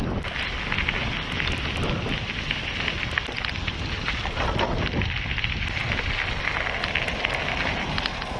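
Bicycle tyres crunching and crackling over a gravel path, with wind buffeting the microphone as a steady low rumble.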